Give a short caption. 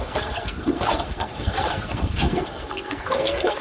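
Seawater lapping and splashing irregularly against the hull of a small boat.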